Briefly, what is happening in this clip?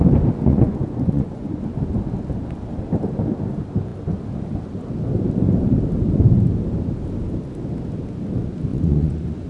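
A thunderclap breaking suddenly.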